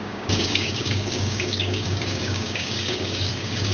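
Kitchen tap running water over a hand rinsing small pieces of kudampuli (Malabar tamarind) above a stainless steel sink. The splashing rush starts about half a second in, stays even, and cuts off suddenly near the end.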